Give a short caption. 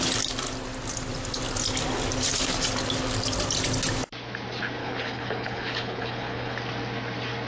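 Tap water running into a stainless-steel sink.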